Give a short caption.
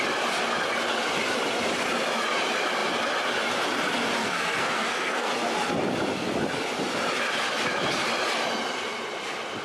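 A long container freight train, hauled by an electric locomotive, passes at speed: a steady rolling din of steel wheels on the rails.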